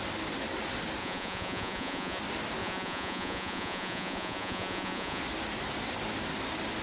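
Steady, even hiss of background room noise, with no distinct knocks, clicks or voices.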